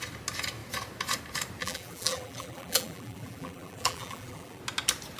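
Light, irregular clicks and taps, a few a second, from a finned extruded aluminium power-supply housing and its wires being handled and shifted on a silicone work mat.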